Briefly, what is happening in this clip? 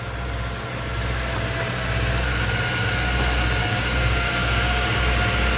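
Road-striping paint truck running as it approaches, its engine and a steady whine growing steadily louder.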